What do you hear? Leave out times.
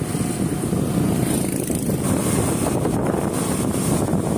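Wind buffeting the microphone over the running of a motor scooter in motion, a steady rumble.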